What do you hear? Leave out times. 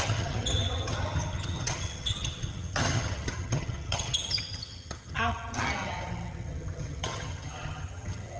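Badminton rally in a large, echoing gym: sharp smacks of rackets hitting the shuttlecock and thuds of feet on the hardwood floor, under players' voices.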